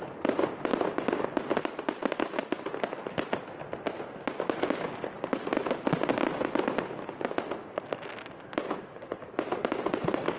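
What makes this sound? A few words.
fireworks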